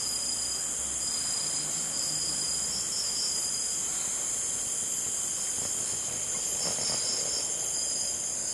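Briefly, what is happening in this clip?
Night insect chorus, crickets.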